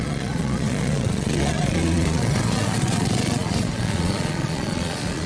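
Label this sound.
motorcycle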